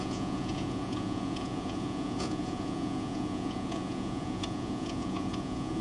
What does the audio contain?
extractor fan
A recording of my bathroom ventilation fan shutters clicking in the breeze. The fan is not on so you can hear birds in the distance, and the wind in the tube-shaped fan chamber. When the wind blows it catches the plastic shutters and they rattle and click. Recorded very close to the fan with two dynamic microphones, there is virtually no bathroom ambience detectable.
I'd be intrerested to know what this could be used for!
birds, shutter, ventilator, wind